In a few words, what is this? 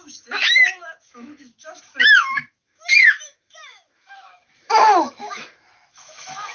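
toddler laughter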